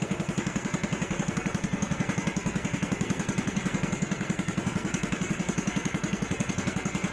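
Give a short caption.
Small boat engine running steadily under way, a fast, even putter that holds the same pace throughout.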